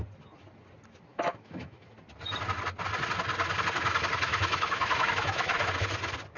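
A long steel blade scraping across the rough, rotten surface of a jackfruit log held on a wood lathe: one continuous scraping for about four seconds, starting a little under two and a half seconds in, after a few light knocks.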